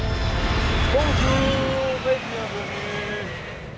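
Jet airliner flying past: a loud rushing rumble that swells in the first second and fades away toward the end, with a few faint held voice-like tones over it in the middle.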